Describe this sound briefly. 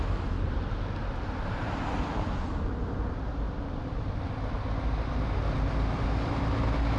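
Road traffic on a busy street: cars and trucks passing one after another over a steady low rumble.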